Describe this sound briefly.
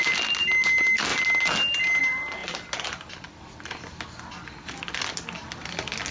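Plastic bag of shredded cheese crinkling.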